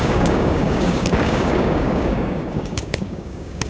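Thunderclap at the start, then a long rumble that fades over about three seconds. A few sharp taps near the end, like the first big raindrops hitting dry dirt.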